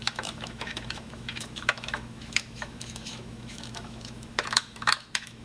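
Irregular clicks and light taps of a wiring harness and its plastic connector being handled and pushed through a car's engine bay, with a cluster of louder clicks about five seconds in, over a steady low hum.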